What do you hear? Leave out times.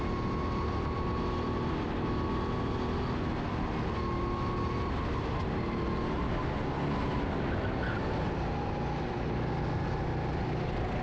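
Go-kart engine running at speed, its pitch rising and falling as it revs through the bends and straights, over a heavy rumble of wind on the microphone.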